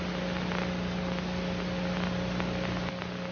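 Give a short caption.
A steady low electrical hum under a hiss of static with scattered crackles.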